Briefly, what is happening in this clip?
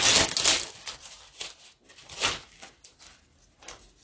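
Adhesive screen-print transfer sheet being peeled apart where it has stuck to itself, crinkling and tearing in irregular rustles.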